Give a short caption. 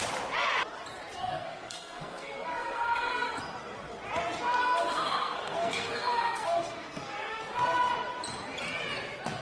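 A basketball being dribbled on a hardwood gym floor, a run of sharp bounces, under people talking and calling out in the echoing gym.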